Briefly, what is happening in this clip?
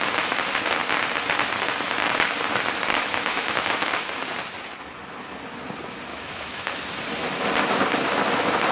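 Hand-held sparkler fountain firework (Wizards Wand) burning.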